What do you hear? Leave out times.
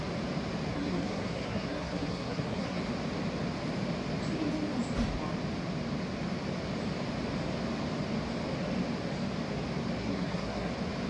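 Steady interior noise of a Korail Line 3 electric multiple unit (set 395, IGBT-inverter stock), heard inside the passenger car.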